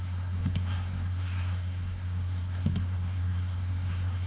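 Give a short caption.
A few scattered computer mouse clicks over a steady low electrical hum.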